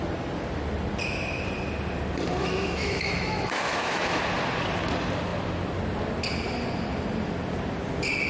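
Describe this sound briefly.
Doubles badminton in a large, echoing hall.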